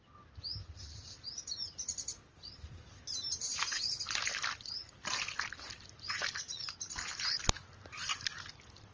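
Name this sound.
food mixing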